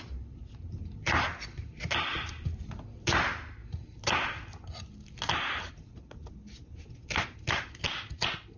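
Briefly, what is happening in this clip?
A red onion being peeled and sliced on a bamboo cutting board.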